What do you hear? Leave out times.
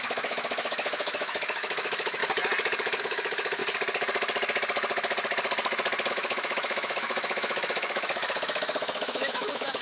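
Honda GX200 single-cylinder four-stroke petrol engine, governor removed, running steadily and loudly as it drives a large pulley through a flat belt.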